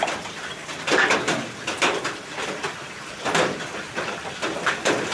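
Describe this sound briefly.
Scattered light clicks and taps from a small glass and a plastic fluid bottle being handled while DOT 3 brake fluid is poured into a motorcycle's front brake master cylinder reservoir, over a faint steady hiss of rain.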